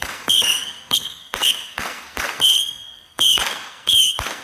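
Fireworks going off overhead: a fast string of sharp bangs, two or three a second, mixed with short warbling whistles.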